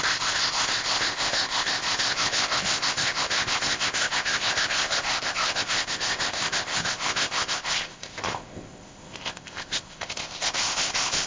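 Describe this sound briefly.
Sandpaper rubbing over the flat face of a wooden board: two long spells of steady sanding with a short pause between.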